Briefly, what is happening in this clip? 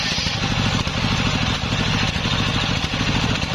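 Engine-driven table circular saw running steadily while its blade rips a green log lengthwise, a constant engine drone under the hiss of the cut, which swells and eases as the log is pushed through.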